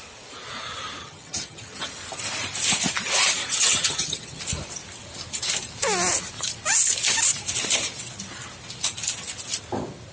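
Soft rustling and scraping of gloved hands pressing loose soil around a transplanted tomato seedling. A short gliding animal call sounds about five and a half seconds in.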